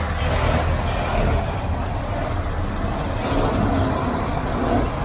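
Scania S 660 truck's V8 diesel engine running as the truck drives past, a steady low rumble.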